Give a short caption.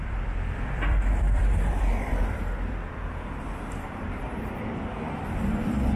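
City street traffic: vehicle engines running low and steady.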